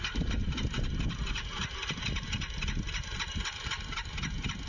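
Motorcycle engine running steadily at idle.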